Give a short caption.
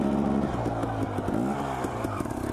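Dirt bike engine running.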